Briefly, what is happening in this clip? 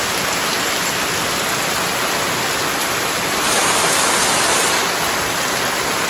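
Heavy rain falling steadily, with water streaming off a roof edge, as a continuous even hiss.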